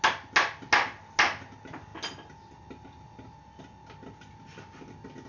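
Hammer blows on wood, about three a second, five loud strikes in the first second and a half, then one weaker blow and only light taps. A steady hum runs underneath.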